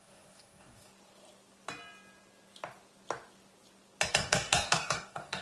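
Wooden spoon knocking against a large black cooking pot: one sharp clink with a brief ring about one and a half seconds in, two lighter knocks, then a fast run of about eight loud taps, some five a second, near the end.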